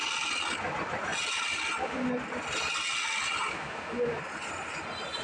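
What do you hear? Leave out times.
Wood lathe spinning a wooden spindle while a hand-held chisel cuts it.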